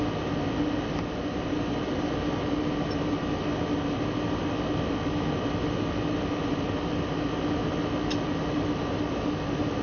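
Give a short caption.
Rooftop HVAC equipment running with a steady, even drone and a constant hum.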